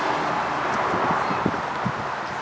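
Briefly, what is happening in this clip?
Steady background hiss with a few faint clicks.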